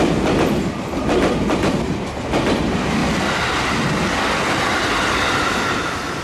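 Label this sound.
train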